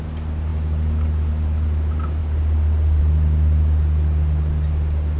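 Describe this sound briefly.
Scattered light clicks and taps of small metal parts being handled on a Suzuki GSX-R750 cylinder head, about eight in all, over a steady low hum.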